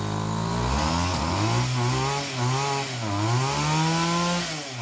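Motoboard's small two-stroke engine running at high revs, its pitch dipping and picking back up several times as the throttle is worked. It is running but not yet smoothly, its carburettor still being adjusted.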